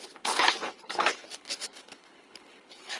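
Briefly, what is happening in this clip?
Pages of a paperback coloring book being turned by hand, one after another.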